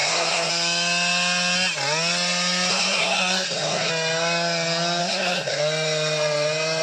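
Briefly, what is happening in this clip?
STIHL MS 881 two-stroke chainsaw cutting through a teak log.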